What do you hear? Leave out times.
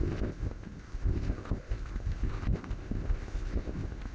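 Mountain bike riding fast down a rough forest trail: wind buffeting the microphone, with tyres on dirt and stones and the bike rattling over a constant run of small jolts.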